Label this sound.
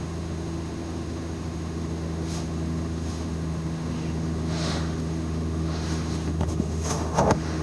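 crossing bell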